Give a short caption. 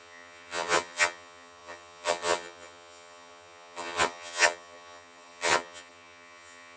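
Fingers knocking on the plastic interior trim of a Volkswagen Passat B6: sharp knocks in small groups of two or three.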